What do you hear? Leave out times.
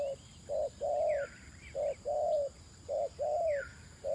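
Terkukur (spotted dove) cooing.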